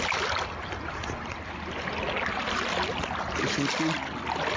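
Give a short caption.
Shallow river water flowing and rippling over stones close to the microphone.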